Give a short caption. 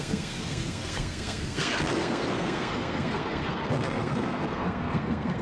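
Thunderstorm with steady rain and a low rumble of thunder.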